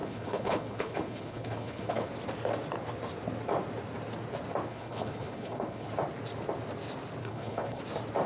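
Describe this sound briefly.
Small ratchet clicking in short bursts, with metal tool clicks and clinks, as T25 Torx screws are backed out of the fuel filler neck housing, over a steady low hum.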